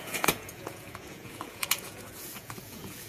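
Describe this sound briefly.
A beagle chewing and tearing at a cardboard box: scattered sharp crackles and rips of cardboard.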